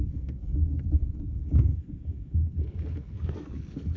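Low rumble of wind and water around a kayak, with a knock about one and a half seconds in, and a hooked bass splashing at the surface beside the boat during the second half.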